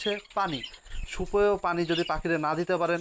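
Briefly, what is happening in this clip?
A person talking over a colony of budgerigars chirping in the background.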